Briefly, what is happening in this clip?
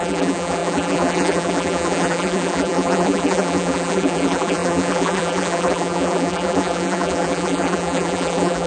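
Shallow river water rushing over rocks and riffles, a steady, even hiss of flowing water.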